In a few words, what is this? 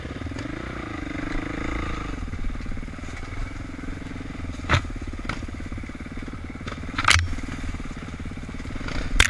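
dirt bike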